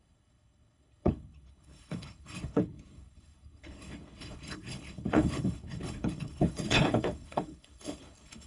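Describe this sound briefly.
Rusty steel pulley block and hook being handled and taken apart on a wooden workbench: metal parts knocking and clanking against the wood, with scraping and rubbing.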